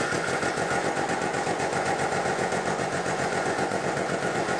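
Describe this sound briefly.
1971 Arctic Cat Panther's 303 Wankel rotary engine running steadily while fuel is fed by hand into the intake. It doesn't sound like it's hitting quite right, which the owner thinks could be a bad apex seal.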